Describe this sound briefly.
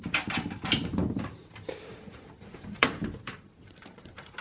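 Gloved hands handling cables and plastic clips inside a desktop computer case, working loose the SATA cables.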